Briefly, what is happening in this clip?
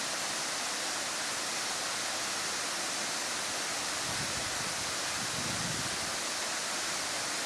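Waterfall cascading down rock ledges into a rocky creek: a steady rush of falling water.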